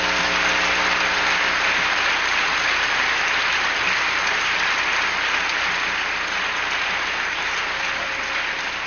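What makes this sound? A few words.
applause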